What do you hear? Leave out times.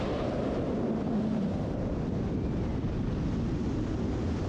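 Loud, steady rush of freefall wind buffeting a skydiver's action-camera microphone, with slow drifts in its pitch.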